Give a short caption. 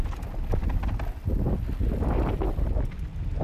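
Mountain bike descending a gravel trail at speed: wind buffeting the camera microphone with a steady low rumble, over a run of clicks and rattles from the tyres on loose stones and the bike's parts shaking.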